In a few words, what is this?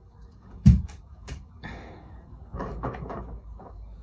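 knock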